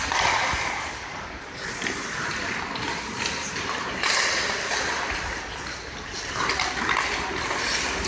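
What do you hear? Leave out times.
Ice hockey play in an indoor rink: skates scraping across the ice, with scattered sharp clicks and knocks of sticks and puck.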